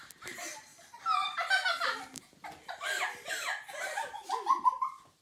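Girls laughing loudly in several bouts, with a little talk mixed in.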